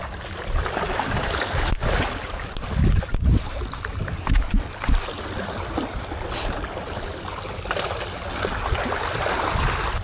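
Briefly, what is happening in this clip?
Wind buffeting the microphone over small waves lapping against shoreline rocks.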